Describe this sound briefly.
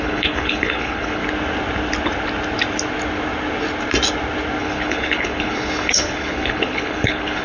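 A person chewing penne pasta close to the microphone, with many small wet mouth clicks and smacks scattered throughout.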